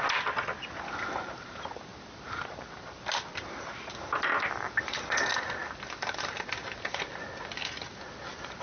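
Small clear plastic bag being handled and pulled open, crinkling in scattered short crackles with a few sharp clicks, the loudest about half a second and three seconds in.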